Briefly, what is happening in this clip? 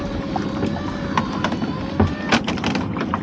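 Lobster pot hauled up on its rope alongside a small boat.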